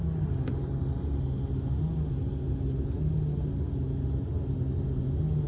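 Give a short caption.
Steady low engine rumble heard from inside a moving vehicle, its pitch wavering slightly.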